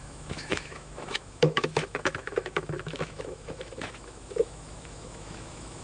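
Gasoline-and-styrofoam napalm burning under a car's engine, giving irregular crackles and pops that come thick and fast about one and a half seconds in, with one sharp pop about four and a half seconds in. Crickets chirp steadily behind.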